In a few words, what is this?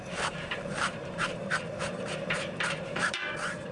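hog scraper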